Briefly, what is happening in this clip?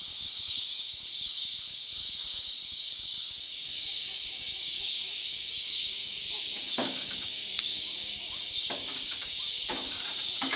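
Steady high-pitched chorus of crickets and other insects at dusk, faint.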